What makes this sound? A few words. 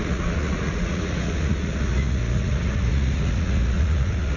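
steam locomotive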